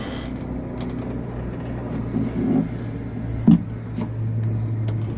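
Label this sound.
knock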